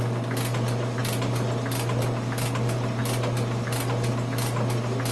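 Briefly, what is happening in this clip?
Metal shaper taking the final cut on an aluminum block: a steady low motor hum under rapid, regular clicking as the ram strokes back and forth.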